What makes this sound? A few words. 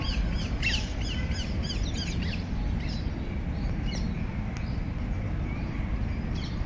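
songbird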